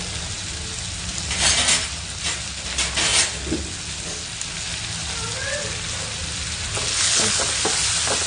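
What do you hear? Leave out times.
Chopped onions and green chillies frying in oil in a non-stick pan, sizzling, while a wooden spatula stirs and scrapes against the pan.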